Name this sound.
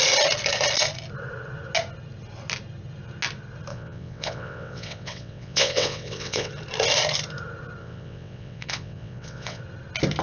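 charms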